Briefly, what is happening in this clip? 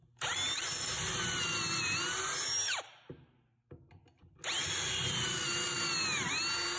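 Ridgid cordless drill at full speed boring two pocket holes in a wooden board through a Kreg pocket-hole jig.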